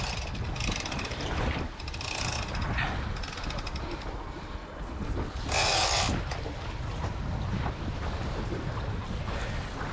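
Wind buffeting the microphone in a steady low rumble over the open sea, with a short, bright hiss about five and a half seconds in.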